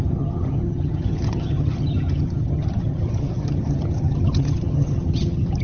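A steady low rumble with a constant high-pitched whine running above it.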